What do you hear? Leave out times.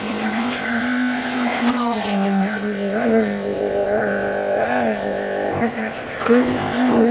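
Race car engines at full throttle up a hill-climb course, one car after another. Each engine's pitch climbs through a gear.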